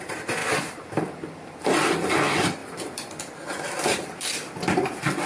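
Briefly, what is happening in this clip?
A box cutter slicing along the packing tape on a cardboard box, with scraping and crackling.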